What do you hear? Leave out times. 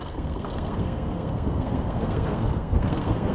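Mountain bike running fast down a dry dirt singletrack: continuous tyre rumble over the dirt with wind buffeting the microphone, and the bike's frame and drivetrain rattling and clicking over bumps.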